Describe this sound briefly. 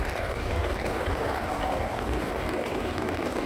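Steady rain.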